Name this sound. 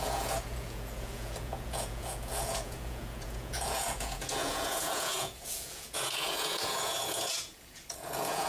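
dividers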